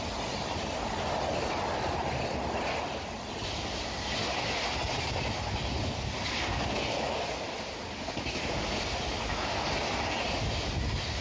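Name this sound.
passing train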